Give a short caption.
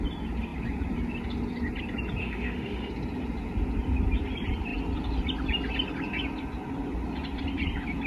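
Many small birds chirping in quick, scattered calls over a steady low background rumble.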